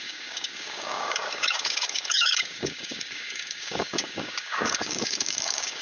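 Hand tools working on a lawn tractor's muffler bolts: scattered sharp metallic clicks, and short high-pitched squeaks about two seconds in and again near the end.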